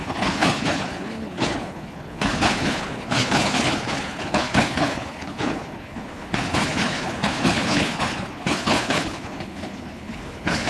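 Norfolk Southern mixed freight train's autorack cars rolling past close by over a railroad diamond crossing. The wheels clack over the rail gaps in repeated clusters every second or so, over a steady rolling rumble.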